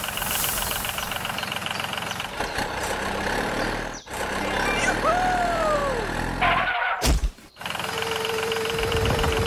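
Truck engine sound running steadily, with a tone that rises and then falls around the middle, a sudden sharp knock about seven seconds in, and a steady hum near the end.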